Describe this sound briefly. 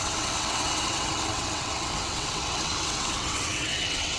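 Off-road 4x4's engine running with a steady low hum.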